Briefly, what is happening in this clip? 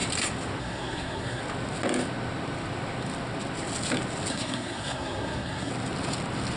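A cat pawing and nosing through frozen food packages in a freezer compartment.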